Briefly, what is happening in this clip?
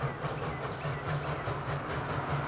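Southern Railway 4501, a 2-8-2 Mikado steam locomotive, working toward the listener: a rapid, regular beat of exhaust that grows louder as it approaches.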